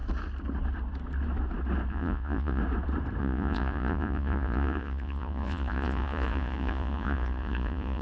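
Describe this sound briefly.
Wind buffeting a surfboard-mounted camera's microphone as a deep steady rumble, over the rush of water and spray along the board as it rides a wave.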